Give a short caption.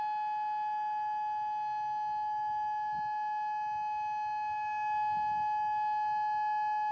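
Federal Signal Modulator tornado siren sounding a steady tone held at one unchanging pitch, during a siren test.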